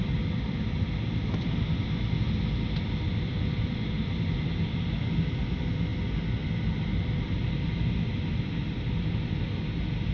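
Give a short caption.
Steady jet airliner cabin noise on the landing approach: a constant rumble of engine and airflow, with a faint steady hum running through it.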